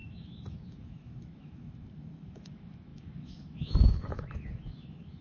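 Small birds chirping now and then over a steady low outdoor rumble, with scattered faint ticks. About three and a half seconds in comes a loud, low thump, the loudest sound here, with a brief high chirp on top of it.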